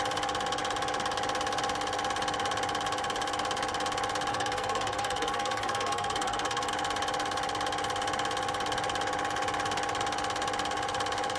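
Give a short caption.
8mm cine projector running: a steady, even mechanical hum of several fixed pitches.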